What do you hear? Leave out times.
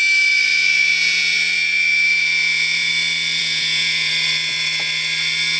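Capacitor-start single-phase dishwasher pump motor driven far above its normal speed by a variable frequency drive, running with a steady high-pitched whine.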